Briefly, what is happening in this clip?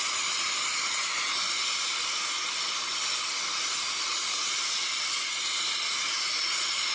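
Air-acetylene torch flame hissing steadily while it heats a copper line set joint at a service valve for brazing.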